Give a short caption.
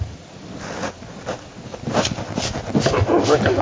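A knife working a raw sweet potato on a wooden cutting board.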